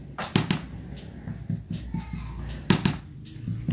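A few light, sharp clicks and taps from hands handling small craft items on a cutting mat, the loudest a little before three seconds in.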